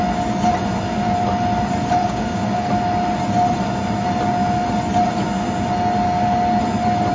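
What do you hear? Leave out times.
Electric motor and hydraulic pump of a 24-ton hydraulic press running steadily while the ram squeezes a hot steel billet, giving a constant mid-pitched tone over a low hum.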